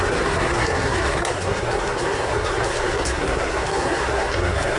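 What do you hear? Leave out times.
A steady low rumble and hiss of background noise.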